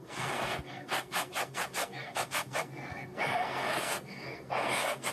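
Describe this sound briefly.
Close-miked slurping of spicy ramen noodles.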